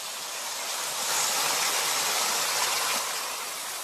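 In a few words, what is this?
waterfall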